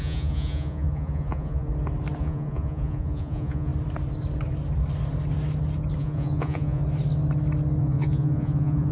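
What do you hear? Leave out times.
Spoon scraping and clicking in a foil food pouch while eating, with chewing, over a steady low hum.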